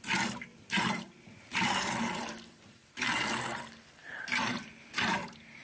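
Milk squirting from a Dexter cow's teat into a pail as she is hand-milked, about seven squirts in six seconds, some short and some drawn out. This is the last, least-full quarter being milked out.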